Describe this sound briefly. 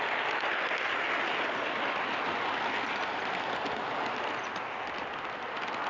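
G-scale model freight train rolling on outdoor garden track: a steady rushing noise of the wheels on the rails, with faint scattered clicks.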